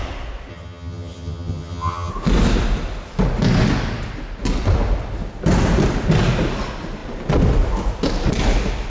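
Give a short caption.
Repeated thuds of aikido partners being thrown and landing in breakfalls on tatami mats.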